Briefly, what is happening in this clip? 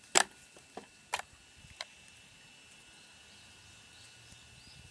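A handful of sharp clicks and taps.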